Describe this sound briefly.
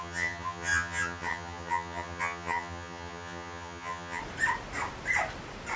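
Very young puppies whimpering and squeaking.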